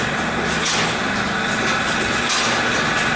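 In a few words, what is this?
bowling ball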